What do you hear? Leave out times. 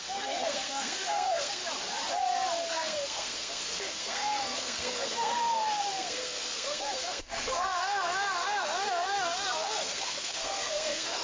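A waterfall's water pouring down steadily onto rock and onto the people bathing under it, a loud rushing hiss. Several people's voices shout and call over the rush.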